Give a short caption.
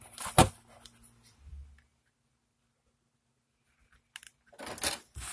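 Clicks and knocks of handling a Magnavox DV220MW9 DVD/VCR combo and opening its DVD disc tray, in two clusters.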